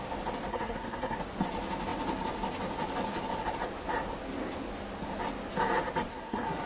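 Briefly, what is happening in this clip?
A pencil scratching on paper in clusters of short, quick strokes with brief pauses between them, as a portrait's eye is drawn and shaded.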